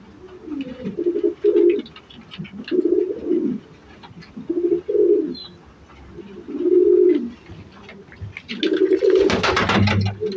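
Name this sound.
pigeon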